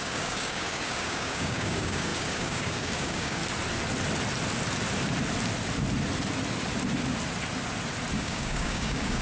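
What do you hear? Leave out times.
Steady rain falling, with low rolls of thunder rumbling several times.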